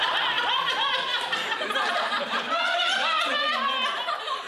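A group of people laughing together, several voices overlapping.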